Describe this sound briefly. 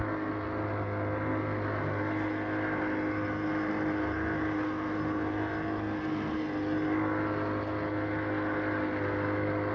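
Outboard motor running steadily as the boat travels under way.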